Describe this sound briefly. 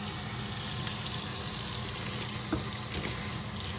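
Hot water running from a kitchen faucet into a stainless steel sink, splashing over a bagged frozen fish fillet held under the stream.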